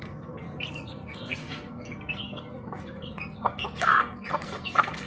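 Flock of backyard chickens feeding: scattered short peeps and soft clucks from hens and chicks, with a louder call about three and a half seconds in.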